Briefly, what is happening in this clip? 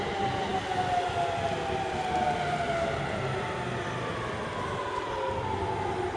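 JR East E231-500 series Yamanote Line electric train's traction motors and inverter whining, several tones gliding steadily down in pitch together over the rumble of the wheels as the train slows.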